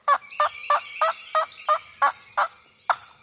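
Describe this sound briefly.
Wild turkey yelping.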